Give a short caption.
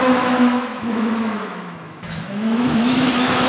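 Rally cars passing at speed on a gravel stage, three loud passes one after another, engines revving hard with the pitch rising and falling.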